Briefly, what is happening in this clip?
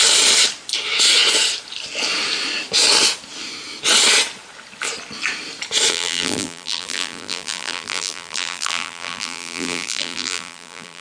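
A person slurping instant ramen noodles from chopsticks.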